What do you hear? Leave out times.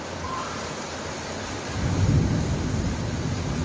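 Steady rain falling.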